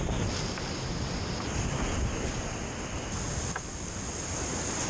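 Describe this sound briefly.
Whitewater rapids rushing and churning around a kayak running down the rapid.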